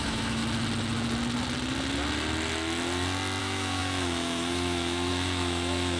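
Super stock two-wheel-drive pulling truck's engine, in a 1967–72 Chevrolet pickup, running at steady revs, then revving up about two seconds in and holding high as it pulls the sled.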